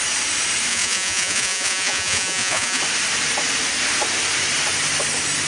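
Vertical band saw running and cutting lengthwise through a log, a steady hiss of the blade in the wood. A low hum joins near the end.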